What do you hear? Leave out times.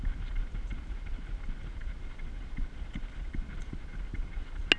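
Steady low rumble and irregular soft knocks from a GoPro harness-mounted on a trotting beagle, the camera and harness jostling with the dog's steps.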